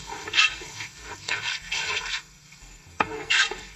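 A spatula stirring and scraping sweetcorn kernels and masala around a frying pan, mixing in the salt, in uneven strokes with a short lull a little past the middle.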